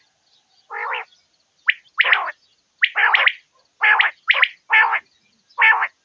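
Quail calling over and over: about eight short harsh calls, one every half second to a second, each a sharp high note joined to a raspy, crackling part.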